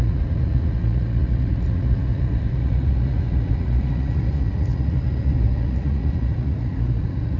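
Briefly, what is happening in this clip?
Car driving along a road, heard from inside: a steady low rumble of engine and tyre noise, with faint wavering whines above it.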